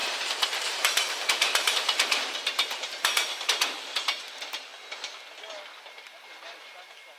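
Freight train's autorack cars rolling past, the wheels clicking rapidly over the rail joints with a hiss of steel wheels on rail. The clicks thin out and stop about four seconds in as the last car goes by, and the noise fades away.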